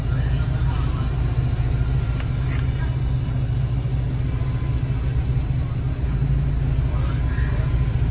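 Steady low rumble of road vehicles, with faint voices talking underneath.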